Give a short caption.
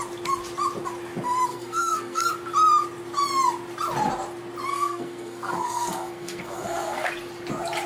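Wet Aussiedoodle puppy whining in a bathtub.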